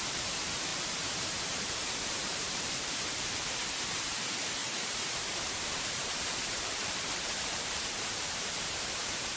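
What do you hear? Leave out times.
White noise test signal: a loud, steady, even hiss that does not change.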